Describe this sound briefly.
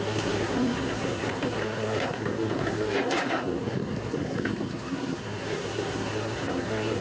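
Excavator's diesel engine running steadily, with scattered sharp knocks and cracks as the machine works.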